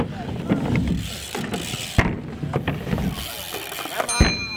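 A BMX bike riding on skatepark ramps, with rolling tyre rumble and noise from the moving camera. Scattered knocks come from the bike, the loudest about four seconds in, followed by a brief high ringing squeal.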